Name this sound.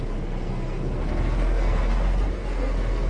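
vehicle engine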